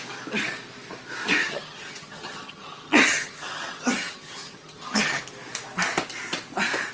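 Close-range wrestling scuffle: an irregular run of short rustling bursts and strained, heavy breaths as one wrestler is held in a choke.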